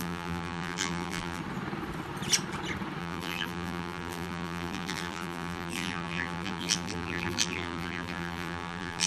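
Budgerigars feeding at a bowl of sprouted seeds, with scattered short, high chirps and small pecking clicks over a steady low background hum.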